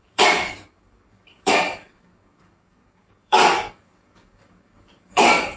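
A woman sneezing four times in a row, each sneeze short and sharp, spaced about a second and a half to two seconds apart.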